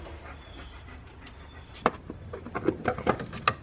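A single sharp click about two seconds in, then a quick run of sharp clicks and knocks, typical of hands working the plastic cover of a Ford Bronco's under-hood fuse and relay box.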